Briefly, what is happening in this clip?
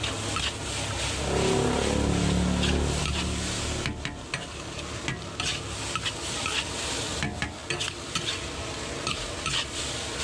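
Metal spatula scraping and clacking against a large wok as fried rice is stirred and tossed, over a steady sizzle.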